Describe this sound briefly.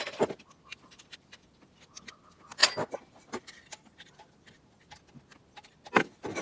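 Metal parts of a brass table lamp clinking and knocking as it is taken apart by hand.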